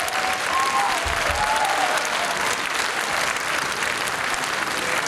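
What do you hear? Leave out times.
Concert audience applauding steadily, dense clapping throughout.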